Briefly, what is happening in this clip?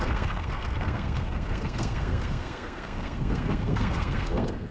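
Wind buffeting the microphone of a bike-mounted camera, over tyres rolling and crunching on loose gravel and the rattle of an e-bike descending a downhill trail, with a few brief lulls.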